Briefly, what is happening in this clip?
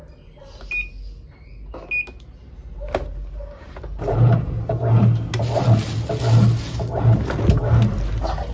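Top-loading washing machine. First a few clicks and two short beeps.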